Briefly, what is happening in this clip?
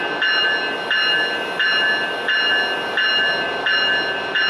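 Siemens Charger SC-44 diesel locomotive idling.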